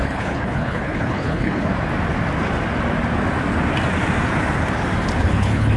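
Steady outdoor city noise with a low engine-like rumble that grows louder about five seconds in.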